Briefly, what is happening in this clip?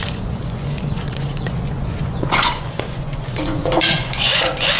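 Scattered knocks and clicks of a knife and raw rib steaks being handled on a wooden cutting board, over a steady low hum.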